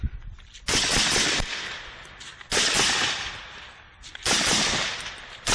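Suppressed PWS MK116 Mod 1 piston AR rifle firing four quick strings of shots. The first string comes about half a second in, and the strings are roughly two seconds apart.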